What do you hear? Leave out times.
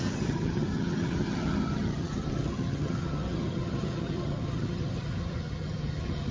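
Bulldozer's diesel engine running with a steady, constant drone.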